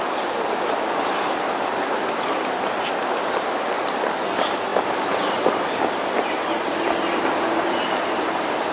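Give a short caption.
Steady insect chorus: continuous high-pitched trilling at several pitches at once, unbroken, over a constant background hiss of environmental noise.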